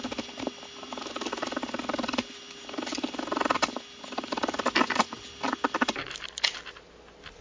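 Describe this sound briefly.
Knife cutting the kernels off a cob of super sweet corn on a wooden cutting board: a rapid, crackly crunch in spurts as the blade shears down the rows.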